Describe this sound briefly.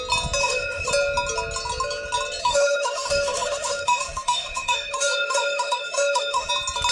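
Cowbells on grazing cattle clanking continuously, several bells of different pitches ringing over one another.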